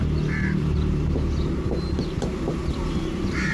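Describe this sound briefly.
Crows cawing in runs of short, harsh calls, about five or six at a time, with a single call between the runs. Underneath there is a steady low hum and a few light knocks.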